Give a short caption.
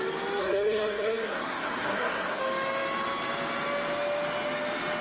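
Rolls-Royce Derwent centrifugal-flow turbojet spinning up on start: a loud whine of several tones, climbing slowly in pitch.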